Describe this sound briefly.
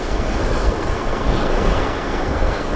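Steady road rumble and wind noise from a moving vehicle, a low rumble with wind buffeting the microphone.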